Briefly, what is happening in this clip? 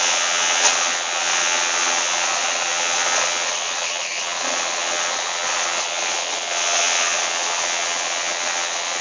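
Corded angle grinder with a wire wheel, its guard removed, running steadily against the cylinders of a cast-iron Mopar 400 engine block, scouring corrosion off the bores and the stuck piston tops; the wheel's pitch and scraping shift as it is pressed into the metal.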